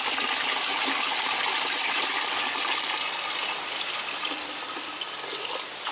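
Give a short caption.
Petrol pouring from a 10-litre canister into a bucket of bitumen chunks.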